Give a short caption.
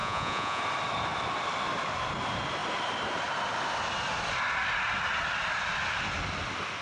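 Embraer E170's turbofan jet engines whining while it taxis.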